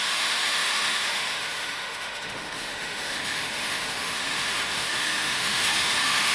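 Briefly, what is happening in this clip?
Sunflower seed roasting line running: a motor-driven vibrating sieve shakes sunflower seeds across its metal pan and onto a mesh conveyor, a dense, steady rattle. The rattle swells and fades several times.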